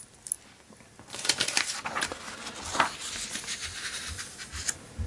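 Handling noise on a wooden table: the steel bracelet of a Rolex Daytona clinks as the watch is picked up, then a sheet of paper rustles and slides as it is laid down and pushed into place, with a few sharp clicks among the rustling.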